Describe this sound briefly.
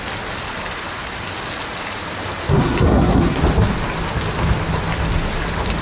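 Steady rain with thunder.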